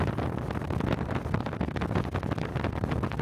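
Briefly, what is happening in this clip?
Honda 125 cc Cub motorcycle's single-cylinder four-stroke engine running steadily while riding, with wind rushing over a helmet-mounted microphone.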